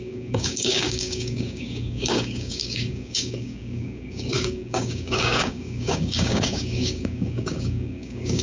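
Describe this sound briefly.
Cardboard gift box being opened by hand: irregular scraping, rubbing and tearing of cardboard as the lid flaps are worked loose and pulled open.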